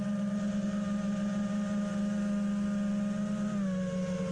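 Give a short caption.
FPV racing quadcopter's electric motors and propellers whining, heard close up from the GoPro mounted on the drone.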